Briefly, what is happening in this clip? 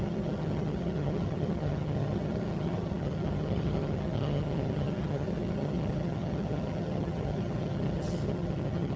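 A 2002 Blue Bird CS transit bus's Cummins ISC straight-six diesel running steadily under way, heard from inside the cabin as a steady engine drone over road noise. A few short clicks from the body sound now and then.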